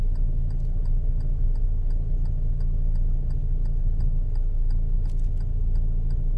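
Low, steady engine and road rumble of a car driving slowly, heard close up, with faint rapid ticking over it. A rushing noise swells near the end.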